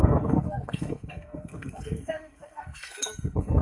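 Clinking and scraping of broken bricks, tiles and debris being shifted by hand from a collapsed concrete roof, under voices, with a sharp bright clink about three seconds in.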